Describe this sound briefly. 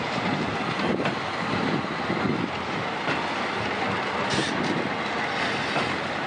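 Freight wagons, cement hoppers and covered boxcars, rolling past close by. Their wheels make a steady rumble, with irregular clacks and knocks over the rail joints.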